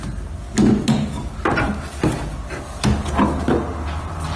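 A string of sharp clicks and light knocks from an Opel Vectra A's windscreen wiper arm and its plastic trim being handled and lifted off the glass, the loudest about a second in.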